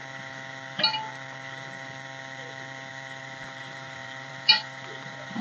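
Hand mixing boiled rice on a stainless steel plate, with two short taps against the steel about half a second in and again near the end, over a steady electrical hum.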